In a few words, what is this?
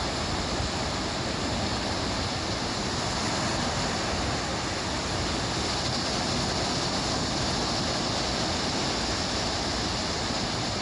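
ocean waves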